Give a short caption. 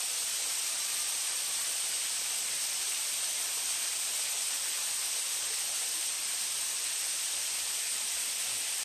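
Steady rushing of a shallow rocky creek's flowing water.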